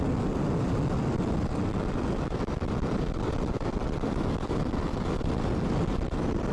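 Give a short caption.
Motorcycle engine and wind rushing over the on-bike microphone at a steady highway cruise, a dense, even noise that does not rise or fall.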